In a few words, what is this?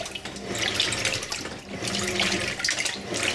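washing machine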